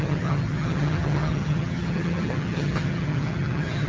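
Steady low rumble of background noise throughout, with faint voices mixed in.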